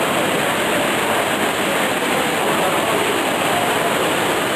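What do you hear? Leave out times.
Steady, even rattling rumble of Hornby O gauge tinplate model trains running on tinplate track, blended with the general hubbub of a busy exhibition hall.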